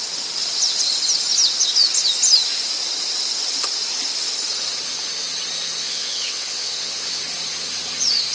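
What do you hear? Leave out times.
Field ambience by a pond: a steady high-pitched insect trill.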